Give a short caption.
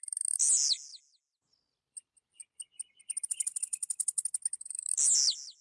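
Blue-black grassquit (tiziu) singing two phrases: each is a run of fast, high ticks ending in a loud note that slides steeply downward.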